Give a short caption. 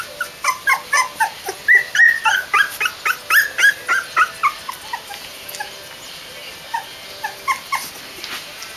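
Young puppies whimpering and squeaking.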